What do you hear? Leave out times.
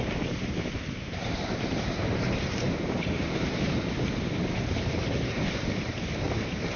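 Wind buffeting the kitesurfer's action-camera microphone, mixed with water rushing and spraying under the kiteboard as it planes across the sea. A loud, steady, deep rushing noise.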